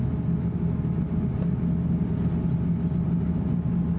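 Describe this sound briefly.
Cabin noise of an Airbus A350-900 taxiing: a steady low hum of its Rolls-Royce Trent XWB engines at taxi power and the cabin air, heard from inside the cabin, with a few faint clicks.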